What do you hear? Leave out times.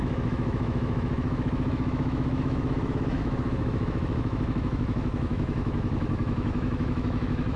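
ATV engine running while riding a dirt track.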